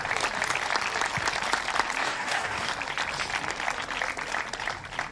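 Applause: many hands clapping, thinning out near the end.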